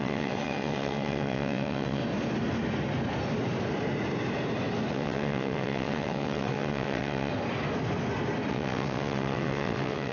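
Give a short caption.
Double-stack intermodal container well cars of a freight train rolling past, steel wheels clattering over the rail joints in a steady, loud clickety-clack.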